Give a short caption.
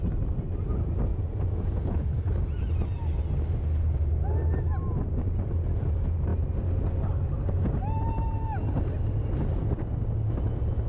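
Wind buffeting the microphone over a steady low rumble as the open-top Test Track slot-car ride vehicle speeds along its outdoor high-speed track.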